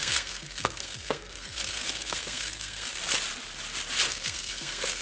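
Clear plastic bag crinkling and rustling in irregular crackles as a welding helmet is pulled out of it.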